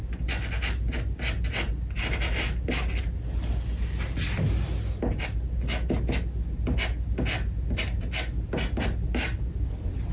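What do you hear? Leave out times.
Soft pastel stick being dabbed and stroked over paper in many short, scratchy strokes.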